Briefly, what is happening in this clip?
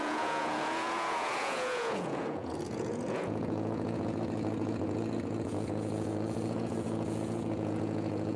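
Drag-racing motorcycle engines idling.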